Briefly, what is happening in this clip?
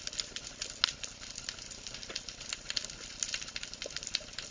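Underwater reef crackle through an underwater camera's microphone: a dense, irregular crackling of many sharp clicks like frying.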